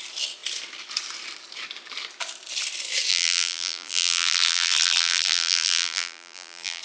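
Small plastic sweet packets being torn open and crinkled, a rustling that comes and goes and is loudest in the middle.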